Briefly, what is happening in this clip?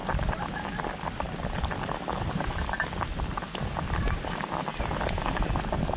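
A camping pot of fish soup bubbling at a boil over a wood fire, a steady dense crackle of small pops.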